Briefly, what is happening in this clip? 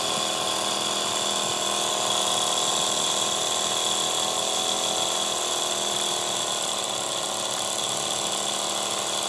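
Sewing machine running fast during freehand embroidery, its needle stitching steadily.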